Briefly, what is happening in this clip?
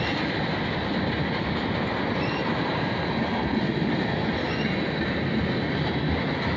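Freight train tank cars rolling past.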